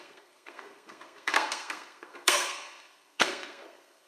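Plastic and sheet-metal casing of a Canon LBP-2900 laser printer being worked loose by hand: a series of sharp knocks and clacks, three of them loud, the loudest about two and a half seconds in.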